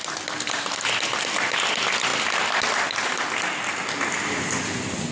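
Audience applauding, the separate claps easy to pick out, dying away about three and a half seconds in.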